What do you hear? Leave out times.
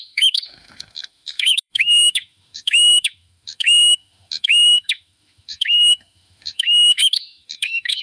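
Ashy tailorbird (prenjak kepala merah) giving the male's agitated fighting call.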